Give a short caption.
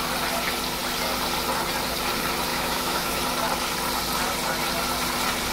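Breaded food deep-frying in hot oil, with a steady sizzling and bubbling.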